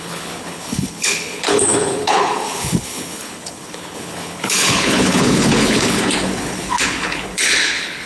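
An old elevator's metal landing door being unlatched and opened: latch clicks, a short metallic ping and a loud bang, then a scraping rumble lasting about two seconds, ending in a couple of clicks.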